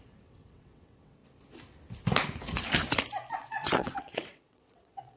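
A cat jumping and landing on a hard floor right beside the microphone: a burst of loud thumps and scrabbling paws, with a few quick high squeaks in the middle and again near the end.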